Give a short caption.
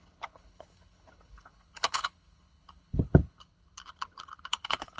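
Rapid clicks, taps and scrapes as the metal bottom plate of a Boss OD-1 overdrive pedal is worked loose and lifted off its enclosure.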